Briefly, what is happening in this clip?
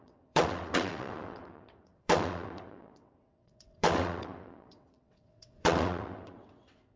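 Glock 19 9mm pistol firing steel-cased ammunition.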